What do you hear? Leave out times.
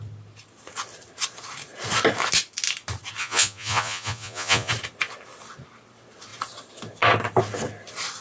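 Scraping and rubbing strokes as rust is shaved off an old rusty machete blade.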